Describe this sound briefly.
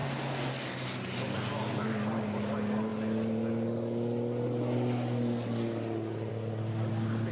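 Racing trucks' diesel engines running at speed along the circuit, their notes rising and falling as they accelerate and pass.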